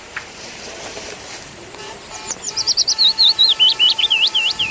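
A bird singing: starting about two seconds in, a fast run of high notes that drops in pitch and slows into looser, up-swept notes.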